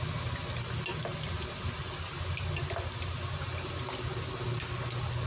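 Wooden spoon stirring pork pieces through a liquid soy sauce and calamansi marinade in a bowl: soft wet squelching and sloshing with a few light clicks, over a steady low hum.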